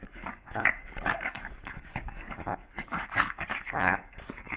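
Small fluffy white dog making a run of short sounds close to the microphone, with a longer pitched one near the end.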